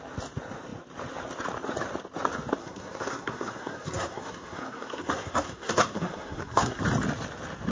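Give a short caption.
Lowered bicycle ridden over a rough, rooty dirt trail: a steady run of irregular rattles and clicks from the bike.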